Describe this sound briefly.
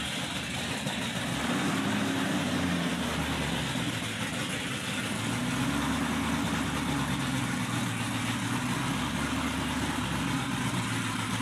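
Original 1968–69 Chrysler 426 Hemi V8 running on an engine stand on its first start in 25–30 years, its revs repeatedly rising and falling.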